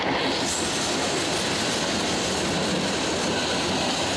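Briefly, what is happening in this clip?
Loaded coal train's steel-wheeled hopper cars rolling past at close range, wheels rumbling and clattering steadily on the rails.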